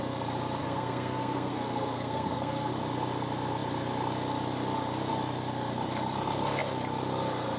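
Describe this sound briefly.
Vehicle engine running steadily while driving, its pitch holding fairly even throughout.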